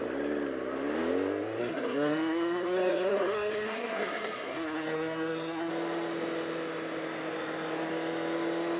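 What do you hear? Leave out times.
1999 Honda CBR600 F4's inline-four engine idling.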